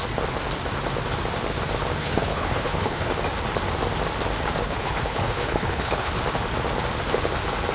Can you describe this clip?
Soundscapes > Nature
This is the sound of a light rain storm on the Atlantic coast in Castine, Maine. This was recorded during the late evening in mid-July, around 22:00h. The rain is falling onto a wooden porch, and the sound of the water hitting the furniture cushions is predominant. In the background, the rain can be heard falling on other trees and structures in the backyard. Way in the distance, you can hear the slight sound of the ocean, which was relatively calm that night. The mics are the A-10’s onboard pair, in an XY configuration. This was recorded from an open window, about 4 meters above the porch. The weather was cool in the low 20s celsius, humid, still, and raining.